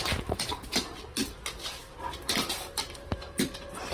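Scattered light clicks and taps, about a dozen, from dogs moving about on a hard floor as they go for a plush toy.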